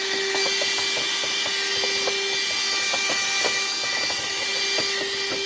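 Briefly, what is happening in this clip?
Cordless handheld vacuum running steadily while cleaning out a truck's empty air filter box.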